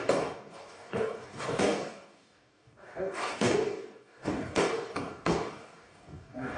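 Boxing gloves striking focus mitts: sharp slapping punches in quick pairs and short combinations, with a brief pause near the middle.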